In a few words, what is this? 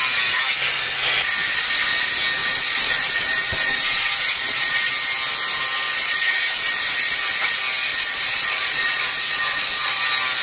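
angle grinder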